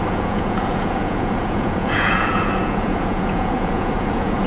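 Steady low hum inside a car's cabin, with a short breathy sound a little over one and a half seconds in.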